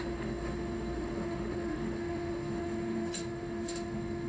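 A metal spatula clinks sharply against a ceramic bowl a few times as fried garlic and ginger are scraped off it, over a steady mechanical hum from the kitchen.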